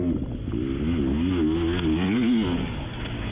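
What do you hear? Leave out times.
Sherco enduro dirt bike engine under hard riding, revving up and falling back over and over as the throttle is worked on a muddy trail.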